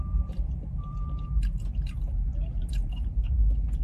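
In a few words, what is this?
reversing alarm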